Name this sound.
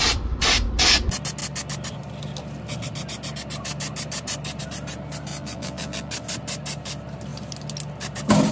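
spray can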